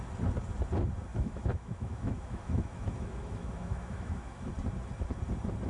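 Diesel freight locomotives (a GE Dash 9-40CW leading a GP60) rumbling as the train slowly gets under way, with irregular low thumps of wind buffeting the microphone.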